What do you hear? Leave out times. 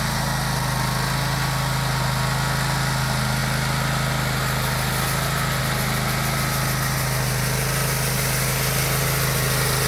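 Husqvarna Rider 17 AWD ride-on mower's engine running steadily under load, powering a front rotary sweeper brush that is throwing snow.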